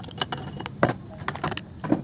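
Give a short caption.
Steel chainsaw chain handled on the bar and drive sprocket, its links clinking and rattling in irregular sharp clicks.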